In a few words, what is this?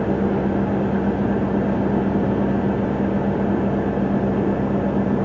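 dog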